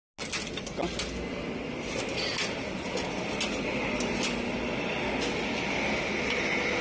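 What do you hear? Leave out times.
Several sharp metallic clanks and knocks as a tractor radiator and its frame are handled and fitted, over a steady mechanical hum.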